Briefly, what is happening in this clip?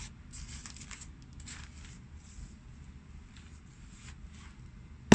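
Plastic sheeting rustling under shoes.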